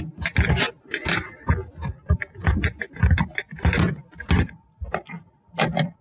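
A palm mashing and kneading soft chena (fresh cheese curd) with sugar and semolina on a plate: irregular squishing, smearing strokes, a few a second.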